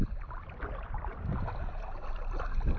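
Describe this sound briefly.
Wind buffeting the microphone over lapping, sloshing river water.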